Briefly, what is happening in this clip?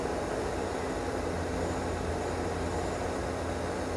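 The CSA PS28 Cruiser's Rotax 912 engine and propeller running at low power, heard inside the cockpit during landing and rollout.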